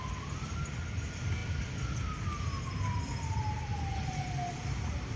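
A siren wailing, its single tone slowly rising and falling over several seconds, over a steady low rumble.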